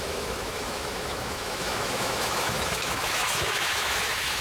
Rocky coast, Small pier, sound of the waves
Zoom H6 +Rode NT4